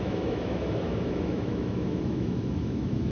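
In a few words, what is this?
sound effect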